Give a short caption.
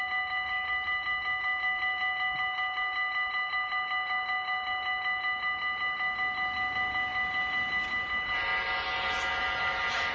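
Railway level-crossing warning bell ringing in a steady pulsing rhythm.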